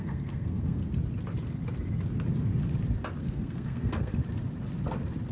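Rain in a thunderstorm: individual drops striking close by, several a second, over a steady low rumble.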